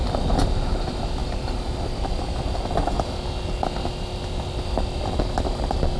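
Scattered light clicks and knocks over a low steady rumble, from a fishing rod, line and clothing being handled while jigging through the ice.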